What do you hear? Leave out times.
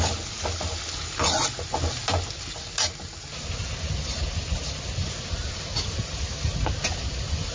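Chopped onions, tomatoes and green chillies sizzling as they go into hot oil with mustard seeds and cumin in a metal kadai, stirred with a steel ladle that clicks and scrapes against the pan.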